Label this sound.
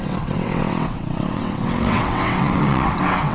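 dirt bike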